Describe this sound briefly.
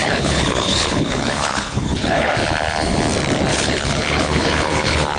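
Electric 700-size RC helicopter flying, its 530KV motor and rotor head giving a high whine whose pitch wavers as it manoeuvres, over the whoosh of the rotor blades. A low rumble of wind buffets the microphone.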